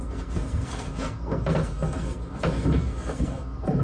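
A plastic kitchen trash can being wiped by hand with a cloth: a series of short, irregular rubbing strokes with light knocks and creaks of the plastic.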